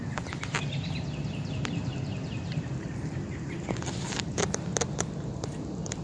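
A kitten crunching dry cat kibble: irregular sharp crunches and clicks, with a quick run of louder ones a little after four seconds in.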